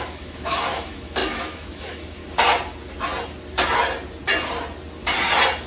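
A utensil stirring and scraping a thick tomato-paste and wine mixture around a cast-iron skillet over high heat, in strokes about a second apart, with a low sizzle between them.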